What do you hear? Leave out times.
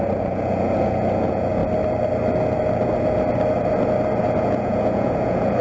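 Motorcycle engine running at road speed over a steady rush of riding noise.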